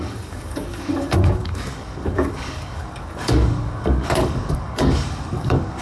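Service-body compartment doors on a work truck being shut and their T-handle latches worked: a run of sharp metallic clacks and door slams, about five over several seconds, the loudest two a little before and after the midpoint.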